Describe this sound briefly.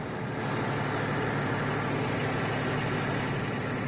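Massey Ferguson 2605 tractor's diesel engine running just after starting.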